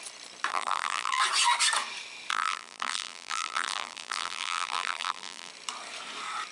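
Plastic fork scraping and tapping against a shallow dish of water while chopping up a clump of tubifex worms: a run of scratchy strokes and sharp clicks starting about half a second in, busiest early on, then spaced strokes.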